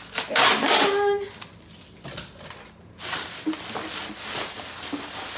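Plastic bubble wrap crinkling and rustling as it is cut open with scissors and pulled apart. It comes in a loud burst about half a second in, then settles to quieter crinkling.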